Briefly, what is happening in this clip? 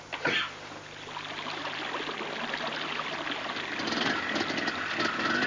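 Small hill stream running and splashing over rocks.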